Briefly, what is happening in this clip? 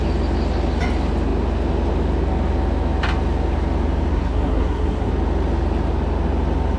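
Bobcat E26 mini excavator's engine running steadily under work, with a few sharp knocks and clanks.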